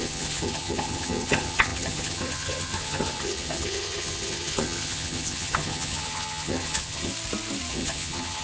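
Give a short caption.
Meat pieces sizzling as they fry in a miniature stainless saucepan, stirred with a tiny metal spoon that gives occasional light clicks against the pan.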